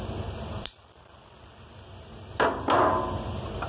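Black-handled switchblade knife being handled: one sharp click a little under a second in, then two metallic clicks with a brief ringing about two and a half to three seconds in, the second the loudest, and a faint click near the end.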